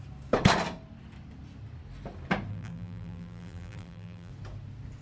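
Heavy clanks of a coconut-palm log being rolled onto a sawmill's steel carriage bed: a loud metallic knock about half a second in and a second one about two and a half seconds in, with a few lighter clicks between. A low steady hum runs underneath.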